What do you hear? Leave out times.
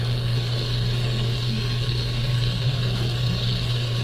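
Steady low electrical hum with a faint hiss under it, unchanging throughout, with no other sounds.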